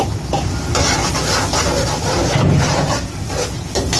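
Tomato paste sizzling as it hits hot oil and whole spices in an aluminium pot. The sizzle strengthens about half a second in, with clicks and scrapes of a slotted metal spoon stirring, and one louder knock about two seconds in.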